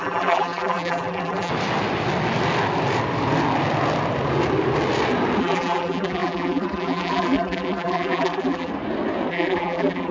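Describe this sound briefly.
F-15 Eagle fighter jet's twin turbofan engines at takeoff power through the takeoff roll and lift-off: a loud, steady jet roar.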